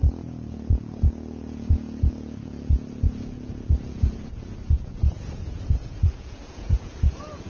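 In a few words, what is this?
music beat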